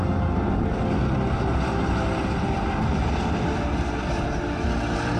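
Namer tracked infantry fighting vehicle driving at speed over dirt, its engine and tracks making a steady, loud noise.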